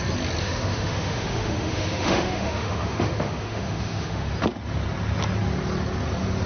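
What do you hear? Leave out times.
Street traffic.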